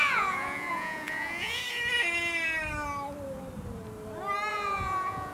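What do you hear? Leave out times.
Two domestic cats yowling at each other in a standoff before a fight.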